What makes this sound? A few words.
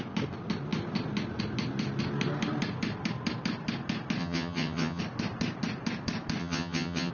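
hammer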